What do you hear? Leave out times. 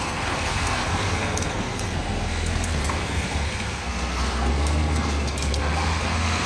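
Steady rain falling, with scattered ticks of individual drops over a low rumble.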